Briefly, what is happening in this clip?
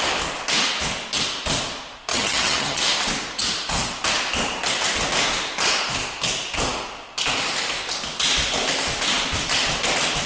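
Tap shoes of several dancers striking a studio floor together, a dense rhythmic run of taps drilling tap rudiments.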